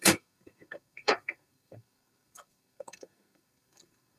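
A few short clicks and light taps of hands working a stamp positioning platform: its hinged clear lid being lifted and a stamped card shifted on the plate. The sharpest click comes about a quarter second in, with another about a second later; the rest are faint.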